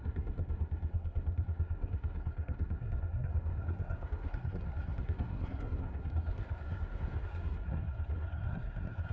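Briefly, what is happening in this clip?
Fishing boat's engine running steadily, a fast even throb with a thin steady tone above it.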